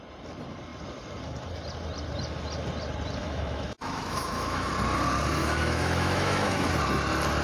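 Motorcycle engine running while riding, picked up by a helmet-mounted phone. The sound grows gradually louder, cuts out for an instant about three and a half seconds in, then runs louder and steady, with two short clicks near the end.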